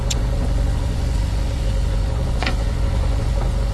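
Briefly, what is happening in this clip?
Heavy diesel machinery engine running steadily, with a few sharp knocks and clatters.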